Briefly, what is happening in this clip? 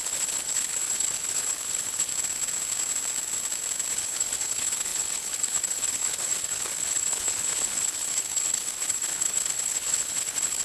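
Steady static hiss with a thin, steady high-pitched tone running under it, the noise of an analog FPV video link's audio channel.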